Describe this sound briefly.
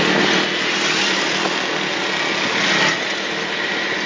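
Road traffic with a farm tractor pulling a heavily loaded trolley approaching slowly.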